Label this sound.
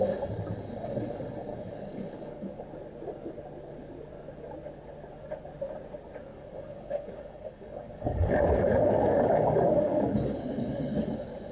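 bubbles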